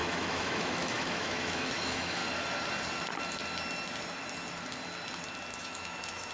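Autorack freight cars rolling past on the rails, the steady wheel noise fading as the last cars go by. A sharp double clack about three seconds in, and light scattered ticking near the end.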